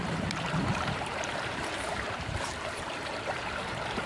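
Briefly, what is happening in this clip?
Steady rush of river current flowing past rocks.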